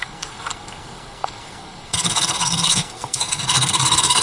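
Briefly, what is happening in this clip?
Die-cast metal toy truck parts clinking and knocking as they are handled and tapped with a small hammer.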